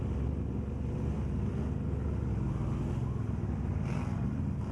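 Can-Am ATV engine running steadily as the quad rides along, a dense, even rumble.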